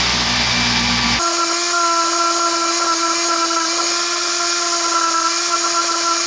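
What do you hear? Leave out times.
An electric power tool starts with a rough low rumble.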